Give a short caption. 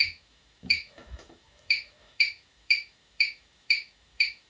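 Bosch Serie 6 washing machine's control panel giving short, high beeps, the key-press feedback as settings are stepped through.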